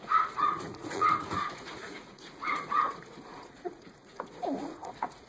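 Six-week-old miniature dachshund puppies chewing and tearing at raw chicken drumsticks, with short high squeaks from the puppies every second or so.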